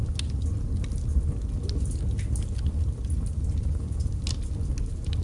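Wood fire burning in a fireplace: a steady low rumble of flames with irregular sharp crackles and pops from the burning logs.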